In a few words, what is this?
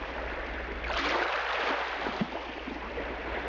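waves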